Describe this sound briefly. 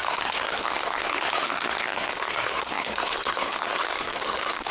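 Steady rain falling close by, a dense patter of many small drop ticks that keeps on without a break.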